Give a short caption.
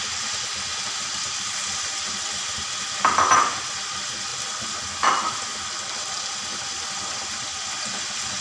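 Steady hiss of a cup of cooking oil heating in an aluminium pot on a gas stove.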